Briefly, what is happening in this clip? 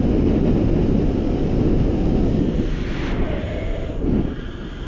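Airflow buffeting the camera microphone in flight under a tandem paraglider.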